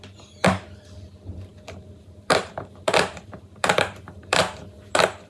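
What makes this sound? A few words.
pop-it toy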